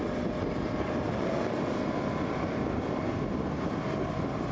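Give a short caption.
Bucyrus-Erie 20-H excavator's Detroit Diesel 4-71 two-stroke engine running steadily as the machine digs and loads.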